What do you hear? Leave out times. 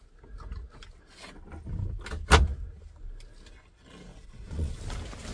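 Scattered clunks, scrapes and rustling from someone moving about in a truck cab.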